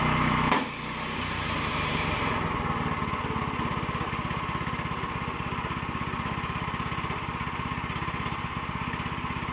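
Woodland Mills HM122 portable band sawmill running. About a second in, the sound drops suddenly as the band blade comes off its wheels and hits the blade guard. After that the gas engine keeps running with a steady, rapid pulsing.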